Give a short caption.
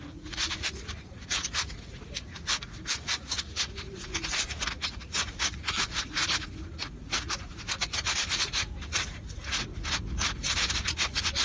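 Plastic layers of a MoYu Aoshi 6x6 speed cube being turned by hand: irregular clicks and clacks as the layers snap past each other. The cube is new and still stiff and tight out of the box.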